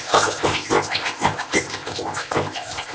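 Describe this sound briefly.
Water splashing and sloshing in a small tub where a cat is being bathed in soapy water.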